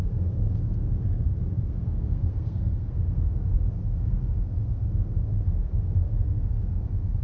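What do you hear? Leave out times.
Steady low rumble of road and engine noise from a vehicle driving along a highway, heard from inside its cabin.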